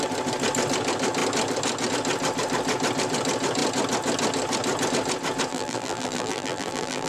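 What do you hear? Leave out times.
Brother NV2600 computerized embroidery machine stitching out a design: a rapid, even clatter of needle strokes over a steady motor hum, running without pause.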